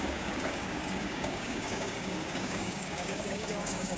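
Three-wheel road roller running steadily as it rolls along fresh asphalt, a continuous mechanical drone.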